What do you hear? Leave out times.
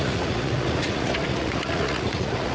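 Mercedes-Benz city bus engine running steadily with a low rumble, heard from its doorway and cabin.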